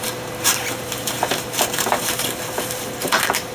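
Scissors scraping and snipping along the taped seam of a cardboard box, in scattered short clicks and scratches, the loudest cluster about three seconds in.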